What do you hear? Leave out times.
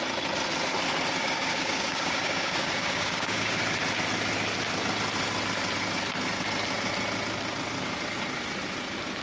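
A motorhome's engine running at low revs as it drives slowly past.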